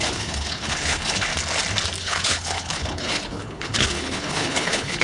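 Plastic snack packet crinkling and rustling as it is pulled open and handled.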